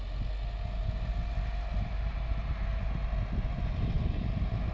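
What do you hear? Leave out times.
Massey Ferguson 385 tractor's diesel engine running steadily under load, pulling an eleven-tine cultivator, with a steady high hum over the engine note.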